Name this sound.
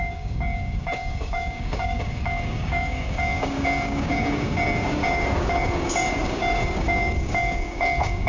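level crossing bell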